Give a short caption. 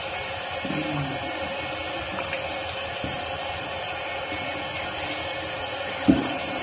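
Tap water running steadily into a bathroom sink while a face scrub is rinsed off by hand.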